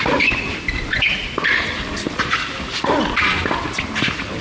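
A handful of sharp, separate knocks on a hard tennis court, the sound of a tennis ball being bounced and players stepping between points.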